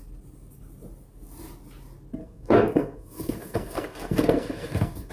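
A sharp knock about two and a half seconds in as a glass candle jar is set down on a hard surface, followed by crinkling and rustling of plastic bubble wrap packing while the next candle is lifted out of the box.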